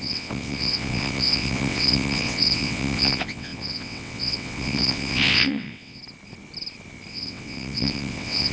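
Night-time crickets: a steady high trill with a chirp repeating a little less than twice a second. Underneath is a band of rough noise that stops abruptly near the end, and a brief sound falling in pitch about five and a half seconds in.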